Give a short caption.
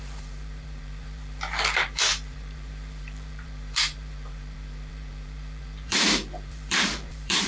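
Weihrauch HW99 break-barrel spring-piston air rifle in .20 calibre being fired and worked.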